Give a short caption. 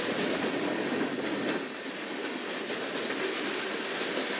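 A freight train of hopper, tank and box cars rolling past close by, with a steady rolling noise of the steel wheels on the rails.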